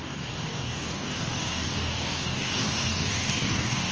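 Street traffic: engine hum and tyre noise from passing motorcycles and cars, growing louder in the second half as a van drives past close by.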